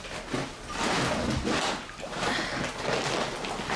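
Plastic shopping bags and grocery packaging rustling and crinkling as they are rummaged through, with a few short knocks; a woven plastic reusable shopping bag is swung up near the end.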